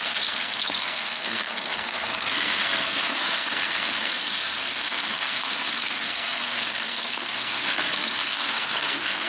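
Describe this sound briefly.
Shark upright vacuum running while it sucks up a pile of crunchy debris from carpet, with dense rattling and clicking from the bits hitting the inside of the machine.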